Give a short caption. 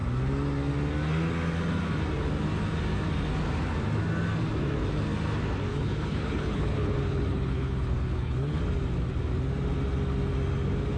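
Polaris snowmobile engine running under way on a trail, loud and continuous.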